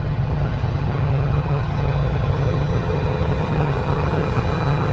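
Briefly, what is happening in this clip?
Light-rail train alongside, its bell ringing in quick repeated strokes in three spells.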